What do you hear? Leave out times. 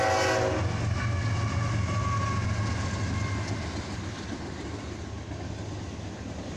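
BNSF freight train's locomotive horn sounding for a grade crossing: a long blast, a short one and a loud long one.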